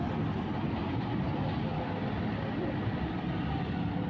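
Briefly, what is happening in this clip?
Steady traffic rumble of buses and motorcycles: a coach's engine running as it pulls out, with motorbikes passing.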